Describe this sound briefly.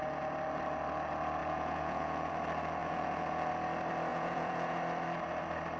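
Formula Vee racing car's air-cooled Volkswagen flat-four engine heard from the cockpit at racing speed, with wind rushing past.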